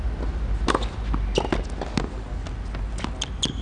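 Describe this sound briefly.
Tennis point on a hard court.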